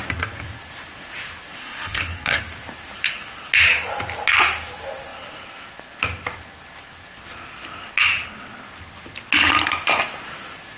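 Plastic vent caps on a 12-volt lead-acid marine deep-cycle battery being pried up with a hand tool: irregular sharp clicks and knocks of tool on plastic, with short scrapes and rattles between them.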